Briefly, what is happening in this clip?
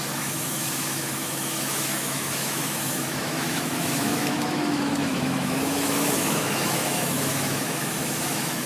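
Tractor engine running steadily while it powers a Metal-Fach Z560 stationary bale wrapper, which turns a round bale and winds stretch film around it, under a constant hiss.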